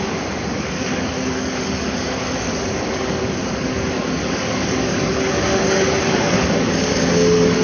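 Sea waves washing in on a sandy shore, a steady rush that grows louder over the last few seconds. A faint, steady engine hum runs underneath.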